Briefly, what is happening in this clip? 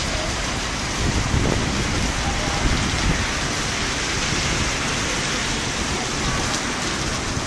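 Torrential rain pouring onto pavement and road, a dense, steady hiss.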